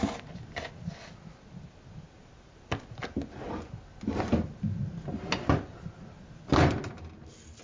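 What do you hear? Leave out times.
Kitchen knocks and clatter around a Bosch dishwasher: dishes and wire racks knocking.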